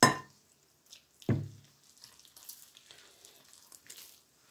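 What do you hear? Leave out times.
A hand squishing and kneading soft, sticky yeast dough in a glass bowl, with faint wet squelches.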